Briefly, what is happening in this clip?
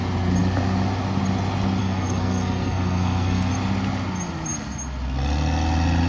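Caterpillar D6R XL bulldozer's diesel engine running steadily.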